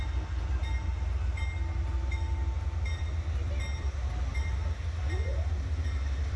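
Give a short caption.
Amtrak P42 diesel locomotives pulling a passenger train away from the station, a heavy, steady engine rumble.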